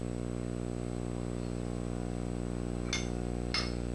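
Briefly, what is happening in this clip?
Short, sharp metallic clinks at irregular intervals, about a dozen in all, from steel tooling being handled on a milling machine table. They come over a steady low hum.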